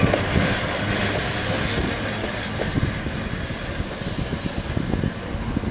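Two-car wooden electric rapid-transit train rolling past and away down the track, wheels clicking over the rail joints, the sound fading as it recedes.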